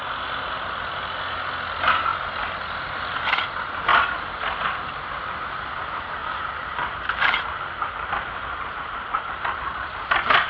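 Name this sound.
tractor engine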